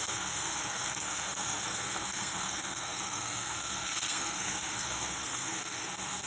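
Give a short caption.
Onion-tomato masala sizzling in oil in a kadai, a steady hiss.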